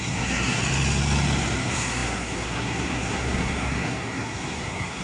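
A city bus engine runs as the bus drives past and away. Its low hum is loudest about a second in and then fades, over steady street traffic noise.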